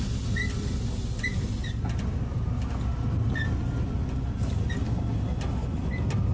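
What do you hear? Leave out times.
Heavy truck's diesel engine running at low speed, heard from inside the cab as the truck is manoeuvred slowly.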